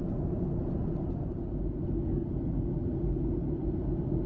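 Steady engine and airflow noise inside an airliner cabin on approach, with a constant low hum and rumble.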